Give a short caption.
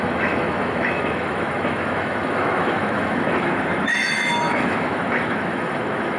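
Passenger coaches rolling slowly past at trackside, a steady rumble with scattered knocks as the wheels cross rail joints.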